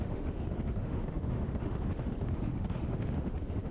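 Wind buffeting a helmet or action-camera microphone over a motorcycle's engine running at a steady cruise, with the tyres crunching and bumping over a rough dirt road.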